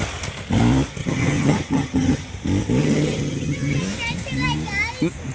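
Dirt bike passing close, then riding off, its engine revving up and down in repeated swells. It is loudest as it goes by at the start. High-pitched shouting joins in during the second half.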